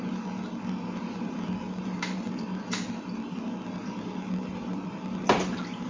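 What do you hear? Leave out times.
A steady low mechanical hum, with a few sharp clicks and knocks of chicken and utensils being handled while the chicken is washed.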